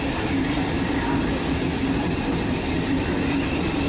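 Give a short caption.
Thameslink Class 700 electric multiple unit running slowly along a station platform: a steady electric hum over the rumble of wheels on rail.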